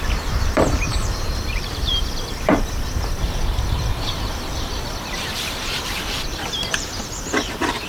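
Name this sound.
stream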